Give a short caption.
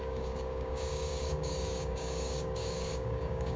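Compressed-air paint spray gun hissing in repeated bursts as the trigger is pulled and released while coating steel wheels, over a steady hum.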